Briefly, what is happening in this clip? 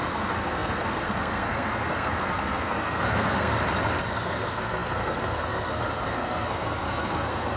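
Scania R620's 16-litre V8 diesel engine running steadily with the truck standing still.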